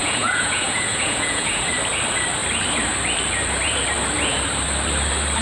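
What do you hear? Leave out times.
A bird calling.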